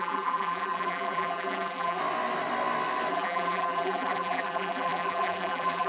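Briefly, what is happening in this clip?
KitchenAid stand mixer running at a steady speed, its motor whining evenly as the beater works thin chocolate cake batter in the steel bowl.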